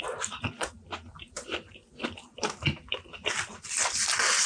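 Close-up chewing of a mouthful of sandwich, with small wet clicks and crunches. Near the end comes a louder rustle, the paper sandwich wrapper being handled.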